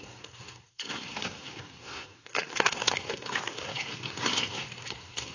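Shallow water splashing and sloshing as hands grab into it for a shrimp, a quick run of small splashes and crackles starting about two seconds in.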